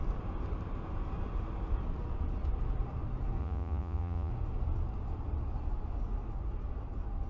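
Steady low rumble of road and engine noise inside a car's cabin while driving at highway speed.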